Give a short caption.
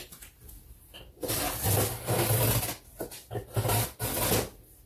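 A cardboard box being opened and unpacked by hand: rustling, crinkling bursts of packaging and cardboard with scattered light knocks and thumps.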